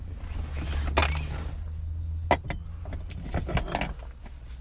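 Hands working inside a car dashboard: a rustle about a second in, then a few sharp clicks and knocks of plastic trim and small parts, the loudest near the end, over a steady low hum that stops about halfway.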